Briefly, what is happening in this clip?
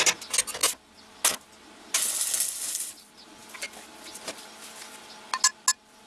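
Steel being knocked and tapped with a hammer, in many short metallic knocks, with two spells of arc-welding crackle.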